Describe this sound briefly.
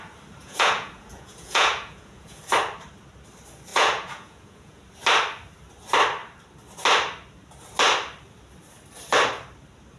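Kitchen knife chopping on a plastic cutting board.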